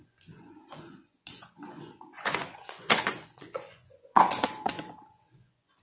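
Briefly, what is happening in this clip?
A few scattered clicks and knocks of a plug being pushed into the scanner's port.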